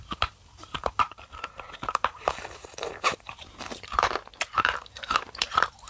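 Biting and chewing a stick of black shale clay, close-miked: many sharp, dry crunches, several a second, as pieces snap off and are ground between the teeth.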